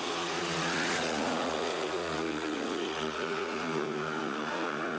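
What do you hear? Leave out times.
Several 500 cc single-cylinder speedway motorcycle engines running hard together, their tones shifting in pitch as they rev.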